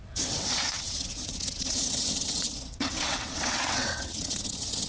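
A hand stirring through a bin of dry pigeon corn mix, the peas and seeds rustling and shifting against each other. It starts about half a second in, with a short break and a click near three seconds in.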